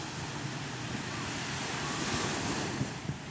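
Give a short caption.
Small waves breaking and washing up a sandy beach.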